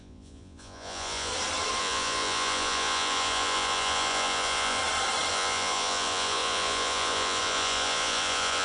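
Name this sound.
hair dryer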